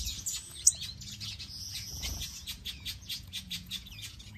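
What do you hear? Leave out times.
Small aviary finches, among them major goldfinches and long-tailed finches, chirping and twittering in a steady stream of short high calls and trills, with a few sharp clicks.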